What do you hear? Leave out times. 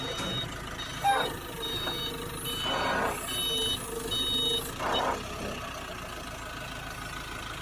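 Forklift engine running steadily as it works to push a heavy machine into a container.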